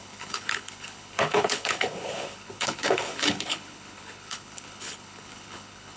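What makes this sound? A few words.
die-cutting machine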